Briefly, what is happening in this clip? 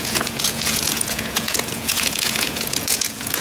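Gym chalk being crumbled and crushed by hand: a dense run of small dry crackles and crunches as pieces are snapped and pinched between the fingers.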